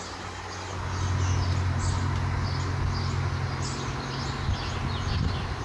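Small birds chirping in the background, under a loud low steady hum that comes in about a second in and fades out near the end.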